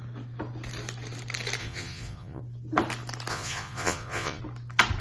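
Plastic snack bag crinkling as it is handled, in irregular crackles, over a steady low hum.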